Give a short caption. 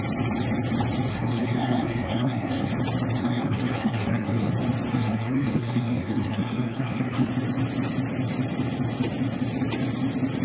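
Diesel-hauled passenger train pulling out of a station: the coaches roll past with a steady rumble of wheels on the rails, along with the locomotive's engine working to pull the train.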